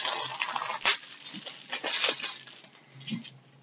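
Crinkly fabric pillow pouch rustling as the folded inflatable pillow is pulled out of it, with one sharp click about a second in. The rustling dies away after about two and a half seconds.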